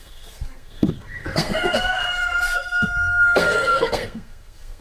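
A rooster crowing once: one long held crow starting about one and a half seconds in and lasting about two and a half seconds. A few knocks of heavy wooden beams being handled sound around it.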